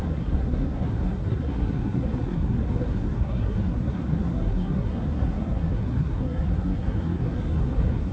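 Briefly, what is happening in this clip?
Airliner cabin noise in flight: a steady, deep rumble of engines and airflow, with a faint steady hum above it.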